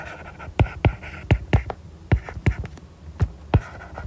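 Stylus tapping on a tablet's glass screen during handwriting: about a dozen sharp, irregular taps, with faint scratchy strokes between them.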